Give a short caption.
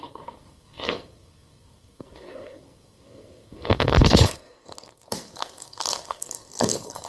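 Plastic shrink-wrap on a DVD case being crinkled and torn off by hand.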